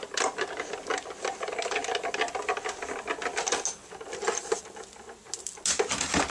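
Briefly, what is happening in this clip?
A Cuttlebug die-cutting and embossing machine being hand-cranked, its rollers drawing a sandwich of plates, a die, an embossing mat and shims through with rapid clicking and creaking.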